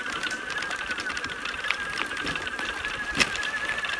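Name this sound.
electric motor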